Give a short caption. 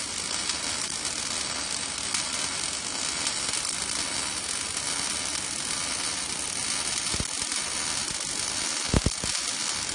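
Robotic laser welding station at work, giving a steady, even hiss.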